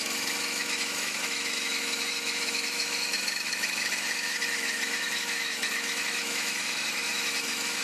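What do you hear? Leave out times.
A log splitter's small Honda gasoline engine running steadily at constant speed, driving the hydraulic pump.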